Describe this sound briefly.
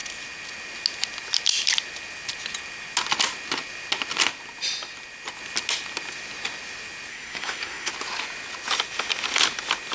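Plastic clicks and snaps of a Lego Technic gun mechanism being worked by hand: irregular sharp clicks.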